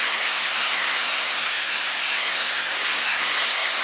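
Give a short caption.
Heavy rain falling on a flooded street, an even, loud hiss.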